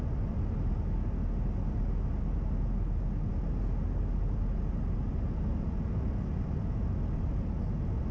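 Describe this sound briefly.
Steady in-flight noise of an Airbus A320: an even rush of airflow and engine rumble, heaviest in the low end.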